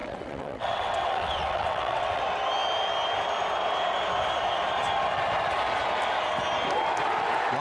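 Football stadium crowd noise: a steady, even roar of many voices that swells about seven seconds in as a play is run.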